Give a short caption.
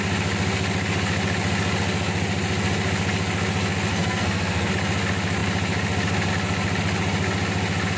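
Band sawmill running steadily while its blade cuts lengthwise through an old, barkless teak log. The steady machine drone holds unchanged throughout.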